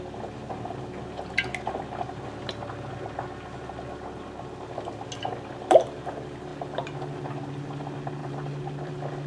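Pot of salted water with potato pieces at a steady boil, with a steady hum under it, while olive oil drips from a spoon into a plastic cup. A few light clicks and drips; the sharpest click comes about five and a half seconds in.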